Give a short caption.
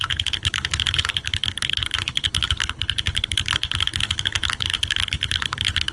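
Fast, continuous typing on a Voice65 65% mechanical keyboard fitted with stock, factory-lubed JWK Queen switches on 60 g springs in an aluminium plate, under GMK keycaps. The key clicks run almost unbroken.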